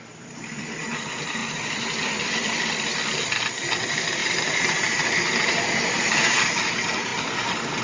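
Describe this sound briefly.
Model railway train running along the track: a steady whirring hiss from its motor and wheels that swells and fades as it goes, with a few sharp clicks along the way.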